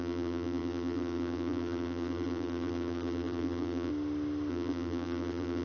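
A steady hum made of several constant tones, one low and others higher, over a faint hiss, unchanging throughout.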